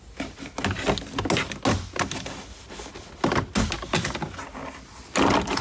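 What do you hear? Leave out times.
A Volkswagen Passat's plastic B-pillar trim panel being pried and pulled loose by hand: irregular sharp clicks and knocks as its retaining tabs pop free and the panel knocks against the pillar.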